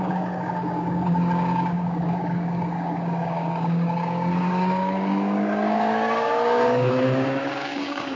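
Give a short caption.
Sport motorcycle engine running at speed on a race track, heard onboard with wind rush.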